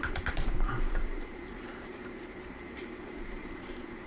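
Computer keyboard keys typed in a quick run of clicks for about a second and a half, entering a short terminal command, then a single sharp click near the end.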